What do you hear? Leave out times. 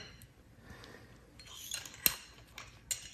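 Small metal tool and piston parts handled on a workbench while a wrist-pin clip is fitted.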